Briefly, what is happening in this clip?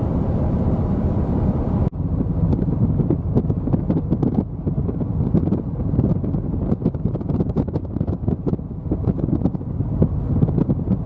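Steady low rumble of a ship's engine, with wind buffeting the microphone.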